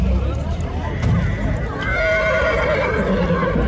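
A horse whinnying in a long, slightly wavering call that starts about two seconds in and lasts nearly two seconds, heard over crowd voices and the low rumble of horses milling in a tight pack.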